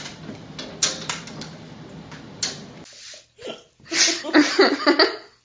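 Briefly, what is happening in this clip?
A few light taps.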